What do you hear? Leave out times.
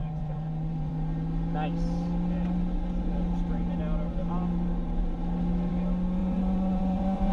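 Acura RSX Type-S's K20 four-cylinder engine under load at track speed, heard from inside the cabin with road and wind noise.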